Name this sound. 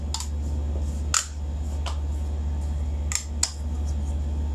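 clicks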